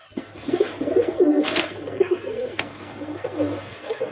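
A flock of domestic pigeons cooing together, many overlapping calls, over a low steady hum that stops about four seconds in. A brief rustle comes a little under two seconds in.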